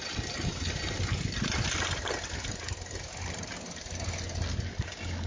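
Low, steady rumble of riding a bike along a paved road, with a few light clicks about a half to one and a half seconds in.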